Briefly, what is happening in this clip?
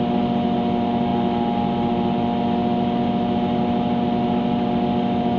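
MAN Lion's City A21 NL273 CNG city bus heard from inside.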